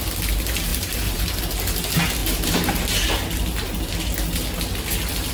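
A crowd of rats scurrying and scrabbling, a dense patter of small claw ticks and scratches on the floor, glass and wire mesh, with rustling in scattered grain, over a steady low hum.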